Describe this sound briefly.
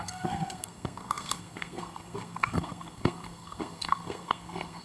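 Close-up chewing and mouth sounds of a person eating a chopped mash by the spoonful, with irregular small clicks and crackles from the mouth and a metal spoon on a banana leaf.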